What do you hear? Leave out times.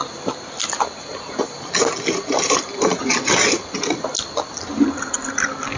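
Close-miked chewing and biting of a mouthful of rice and side dishes eaten by hand, with wet mouth clicks and some crunching.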